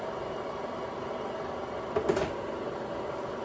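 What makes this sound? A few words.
dehydrator tray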